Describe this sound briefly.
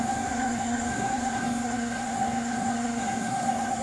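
FPV drone's brushless motors and propellers whining steadily in flight, heard from the onboard camera.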